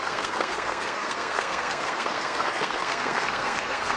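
Large audience giving a standing ovation: sustained, dense applause at a steady level.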